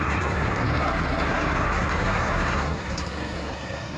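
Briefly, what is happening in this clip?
Dump truck engine working hard to drive out of mud.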